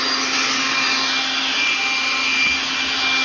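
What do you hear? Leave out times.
Stick vacuum cleaner running steadily: a constant motor whine over a hiss of suction, its note drifting slightly as the nozzle is worked over fabric cushions.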